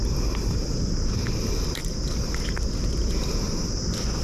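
Wind rumbling steadily on the microphone over a steady high insect drone, with a few faint clicks of pliers on a fish hook as it is worked out of a fish's mouth.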